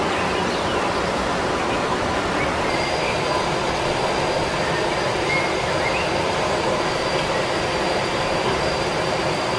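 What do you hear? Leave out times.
Steady rushing noise, even and unbroken.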